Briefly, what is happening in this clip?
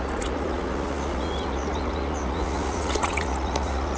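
A hooked crucian carp splashing at the surface close to the bank.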